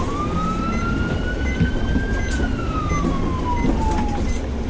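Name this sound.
ambulance siren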